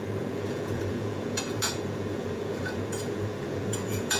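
Kitchen extractor hood fan running with a steady hum, with a few sharp clinks of kitchenware; the loudest come about one and a half seconds in and near the end.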